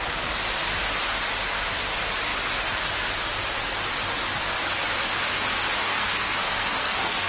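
Steady rush of water from an artificial waterfall splashing into a resort pool, even and unbroken.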